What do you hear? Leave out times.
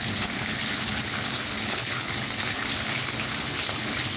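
Whole bisugo (threadfin bream) frying in hot oil in a pan: a steady, dense crackle of many tiny pops.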